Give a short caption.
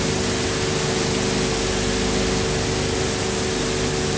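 Steady hiss and static with a constant low hum, the background noise of an old film's soundtrack transfer.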